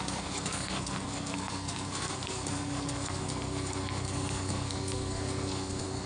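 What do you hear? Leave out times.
Hoofbeats of a Quarter Horse gelding walking under saddle on a dirt arena, coming as soft, irregular clicks over a steady low hum.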